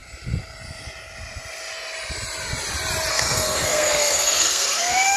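Electric motor of a radio-controlled Su-57 model jet whining in flight. Its pitch sinks slowly for a few seconds, then climbs steeply about four and a half seconds in and holds high as the motor speeds up. Low gusts of wind rumble on the microphone in the first half.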